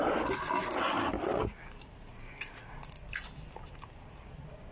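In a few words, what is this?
chewing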